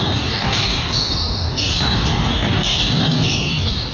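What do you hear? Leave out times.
Basketball being dribbled and bouncing on a gym's hardwood court during play, with sneakers squeaking on the floor, in a large echoing hall.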